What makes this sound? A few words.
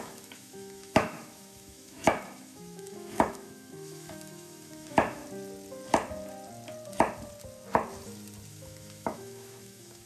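frying pan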